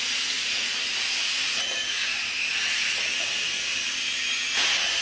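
Mini RC helicopter's small electric motor and rotor whirring steadily in flight, a high hiss-like whir with a faint low hum under it.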